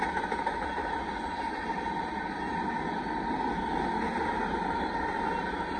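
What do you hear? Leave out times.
Freight train of covered grain hopper cars rolling steadily past, a continuous rumble of wheels on rail with a steady high tone over it.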